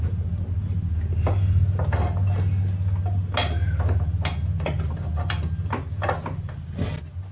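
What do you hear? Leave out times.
Scattered metallic clicks and knocks as the clutch slave cylinder is handled and wiggled into place on a Honda ST1300 motorcycle.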